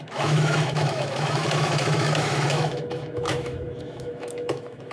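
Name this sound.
sewing machine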